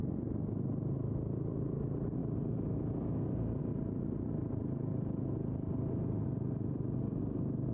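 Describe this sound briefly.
Motorcycle engine running at fairly steady revs, heard from on board the moving bike.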